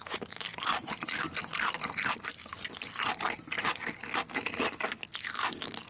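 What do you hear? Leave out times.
Close-miked chewing with many sharp, irregular crunches, as of crispy roasted pork hock (schweinshaxe) skin being bitten and chewed.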